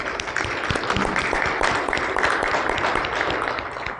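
Congregation applauding, with a pair of hands clapping sharply near the microphone, about five claps a second, tailing off near the end.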